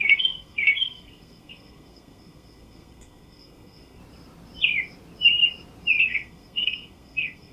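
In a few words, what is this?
songbird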